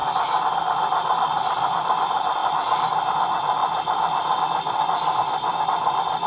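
Sn3-scale model Shay geared locomotive running with a train of log cars: a steady mechanical rattle and clatter from the moving model train.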